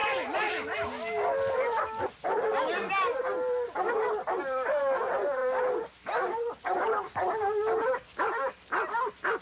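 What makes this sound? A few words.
dogs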